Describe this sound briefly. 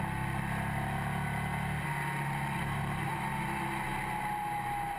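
Legends race car's motorcycle-based engine heard from inside the cockpit, running steadily at speed.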